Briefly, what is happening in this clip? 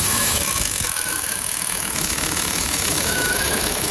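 Automatic MIG welding arc on a thin stainless steel water heater tank.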